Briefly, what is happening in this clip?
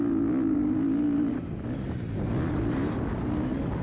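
Motocross bike engine running hard.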